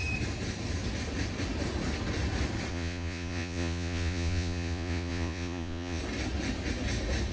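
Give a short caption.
Freight cars of a passing CN freight train rolling by close up: a steady rumble and rattle of steel wheels on rail, clacking over the rail joints, with a brief faint wheel squeal now and then.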